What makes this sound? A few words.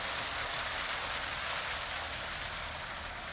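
fountain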